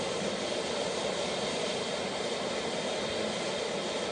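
High-pressure propane wok burner of the PF13L160 outdoor stir-fry stove burning at full flame with its valve opened wide: a loud, steady rushing roar that holds level.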